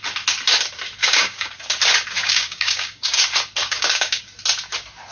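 Plastic bags and packaging rustling and crinkling in the hands, in irregular bursts.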